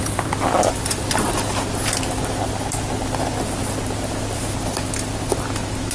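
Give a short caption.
Hands breaking up and squeezing damp cornstarch lumps: faint, scattered crunching and crackling.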